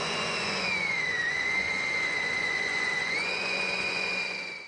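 Cordless drill running a 3/16-inch bit through a roof-rack foot and the truck's sheet-metal roof: a steady, high motor whine that sags a little in pitch as the bit bites into the metal, climbs again about three seconds in, and fades out at the end.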